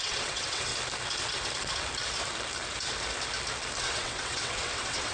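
Rain falling steadily, with raindrops tapping irregularly on an umbrella overhead. One soft low thump about one and a half seconds in.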